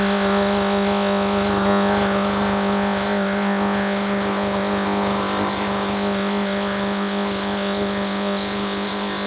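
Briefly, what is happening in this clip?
Electric motor and propeller of a Sweepwings Flinch FPV flying wing humming at a nearly steady pitch in flight, with air rushing past.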